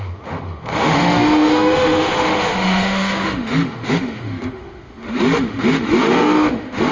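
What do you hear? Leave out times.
Monster truck engines revving hard, the pitch climbing and falling again and again as the throttle is worked, in short stretches broken by sudden cuts.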